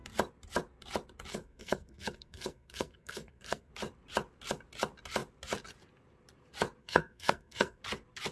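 A sharp Komachi 2 chef's knife slicing a Korean green onion into rounds on a wooden cutting board: a steady run of crisp cuts, about two or three a second, with a short pause about five and a half seconds in before the cutting picks up again slightly faster. The knife is keen enough to cut the onion cleanly instead of tearing it.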